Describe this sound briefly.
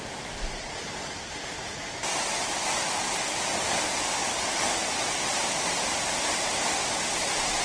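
Waterfall.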